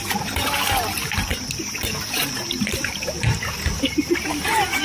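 Water splashing and slapping in a swimming pool as a swimmer paddles in a rubber inner tube, in irregular sharp splashes. Voices are heard in the background.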